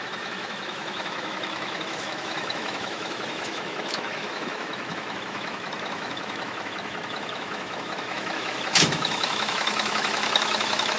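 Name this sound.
truck engine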